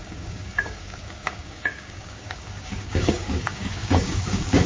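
Minced meat going into a pot of sautéed onions on the fry, with a few light clicks of the spatula against the metal bowl and pot. From about three seconds in come louder stirring and scraping and a stronger sizzle as the raw meat hits the hot pan.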